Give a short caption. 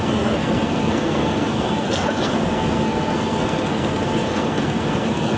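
Airbus A380 engines heard from inside the cabin.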